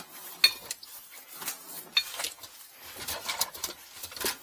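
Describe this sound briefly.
Irregular clicks, light knocks and rustling from handling a drain inspection camera unit and its coiled push cable.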